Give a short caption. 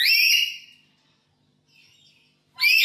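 Black-capped lory calling.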